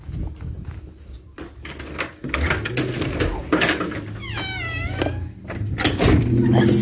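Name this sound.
engine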